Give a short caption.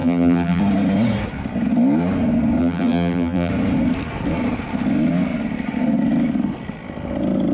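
Kawasaki KDX220 dirt bike's two-stroke single-cylinder engine revving up and down repeatedly as the bike is ridden, with stretches of steady throttle in between.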